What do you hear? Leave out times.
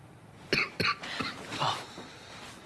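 A sick man lying in bed coughing: a run of short coughs.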